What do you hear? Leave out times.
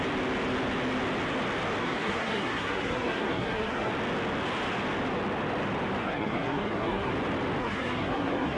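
Loud, steady machinery din of a steel section rolling mill running, with roll stands and roller tables carrying a red-hot bar. A faint hum comes and goes under the noise.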